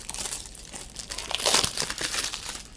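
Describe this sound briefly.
Trading-card pack wrappers being crinkled and torn open, with scattered light clicks.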